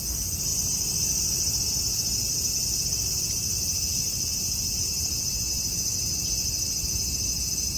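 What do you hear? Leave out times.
A steady, high-pitched chorus of chirring insects, continuous throughout, over a low rumble.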